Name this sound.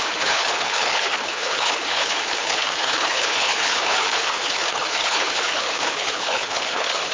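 rain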